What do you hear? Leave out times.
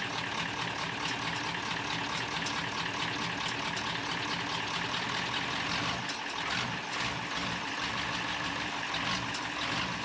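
Truck diesel engine running at a steady idle, with a fast, even low pulse and a clattery tone.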